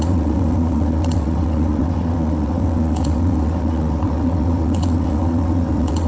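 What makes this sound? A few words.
clicks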